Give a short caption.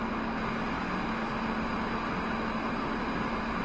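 Steady hum and fan-like noise inside the cabin of a stationary Maruti Baleno RS as it idles.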